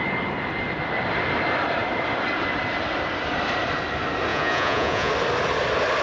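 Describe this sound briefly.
Airbus A320 jet landing.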